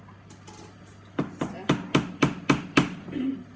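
Wooden spoon knocking against a stainless steel saucepan, about seven quick sharp knocks at roughly four a second.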